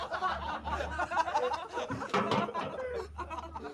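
A man's voice snickering and chuckling in a rapid run of short bursts.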